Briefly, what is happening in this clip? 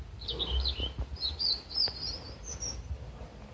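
A small songbird twittering faintly in a run of short, rapid, high-pitched phrases, with a few brief pauses between them, over a low background rumble.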